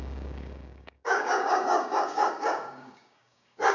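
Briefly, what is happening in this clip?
Steady, loud drone of a light plane's engine heard from inside the cabin.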